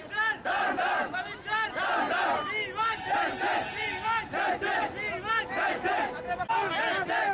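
A crowd of protesters shouting slogans together, many voices at once, without a break.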